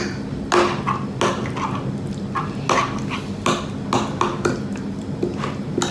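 Metal spoon clinking against a glass food dish while stirring tuna spread: about a dozen sharp clinks at uneven intervals, with softer taps between.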